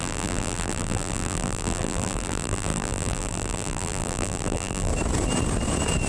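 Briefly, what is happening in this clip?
Wind rushing over a roof-mounted camera's microphone while the car drives, with a steady low road rumble underneath.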